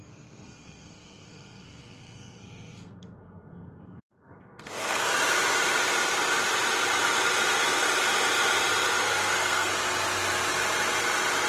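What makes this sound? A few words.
hair dryer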